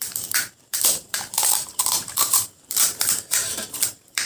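Crisp, hollow pani puri shells cracking as fingers punch them open, with crunching as a mouthful is chewed: an irregular run of sharp crackles, several a second.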